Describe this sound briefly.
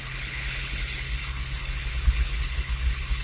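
Motorboat engine running under way, a steady low drone.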